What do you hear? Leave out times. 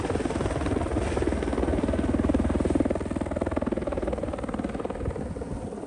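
A helicopter flying low past.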